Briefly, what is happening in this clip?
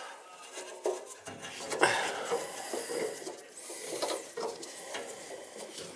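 Short blasts of compressed air from an air hose, blowing out the pilot and burner area of an old gas furnace whose pilot keeps going out.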